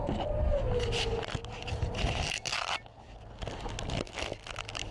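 Handling noise from a camera being picked up and moved by hand: irregular scraping, rustling and knocks right on the microphone, loudest about two to three seconds in. A faint wavering whine sits underneath at the start.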